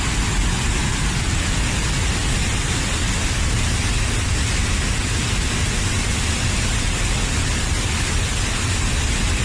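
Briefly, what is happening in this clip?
Waterfall roaring steadily: an even, unbroken rush of falling water.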